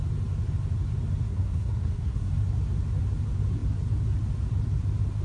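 Low, steady rumble of a 2016 Mercedes-Benz S550 Coupe's twin-turbo V8 at low revs, heard from inside the cabin as the car creeps at parking speed. A faint click sounds right at the start.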